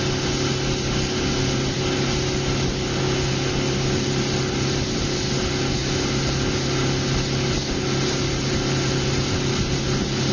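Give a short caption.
Boat engine running at a steady cruising speed with an unchanging hum, over a steady hiss of water and wind.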